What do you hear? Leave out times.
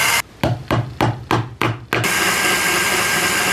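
A cordless drill running steadily as it bores small pin holes through the horn into the wooden plug, in four stretches that break off suddenly.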